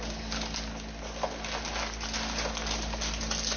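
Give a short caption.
Crinkling and rustling of plastic packaging as a diamond painting kit is handled and unwrapped, with irregular small crackles throughout.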